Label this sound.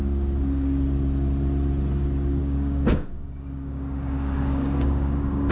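van door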